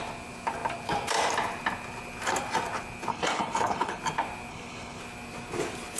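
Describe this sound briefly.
Irregular light clicks and knocks of a battery hold-down bracket being worked and hooked back under the battery tray.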